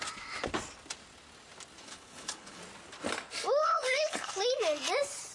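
A few sharp clicks and knocks of hands working at the rear seat inside a car. About two-thirds of the way through comes a child's high voice for about a second and a half, and this is the loudest sound.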